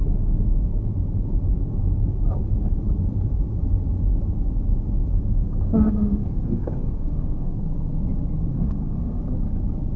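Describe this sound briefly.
Steady low rumble of a car's engine and tyres heard from inside the cabin while driving.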